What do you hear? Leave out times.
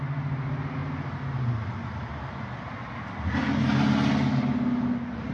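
Road traffic.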